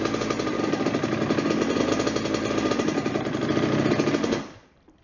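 Dirt bike engine running steadily with a rapid, even firing pulse, then stopping near the end and dying away over about half a second.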